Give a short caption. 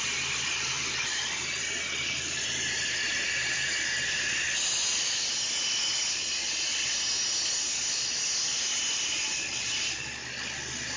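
Homemade belt sander driven by a 4-inch angle grinder, running steadily with a high-pitched motor whine as the sanding belt turns over its rollers.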